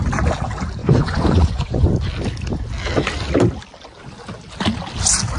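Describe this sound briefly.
Wind buffeting the microphone over water splashing against a small paddled canoe, with scattered short splashes from paddle strokes.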